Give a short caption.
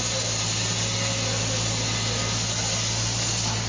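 Truck-mounted crane's engine running steadily while it lifts a steel H-beam: a constant low hum with a hiss over it.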